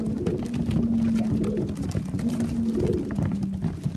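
Tippler pigeons cooing, low held coos overlapping one another, the longest starting about a second in, over a steady scatter of sharp taps from the flock pecking grain off the loft floor.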